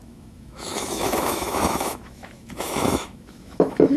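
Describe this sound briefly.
Instant noodles slurped into the mouth.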